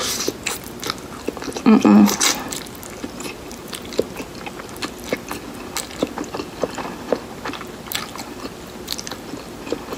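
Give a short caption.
Close-up mouth sounds of eating instant noodles.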